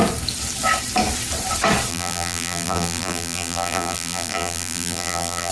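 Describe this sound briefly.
Chopped onion frying in oil in a cast-iron skillet.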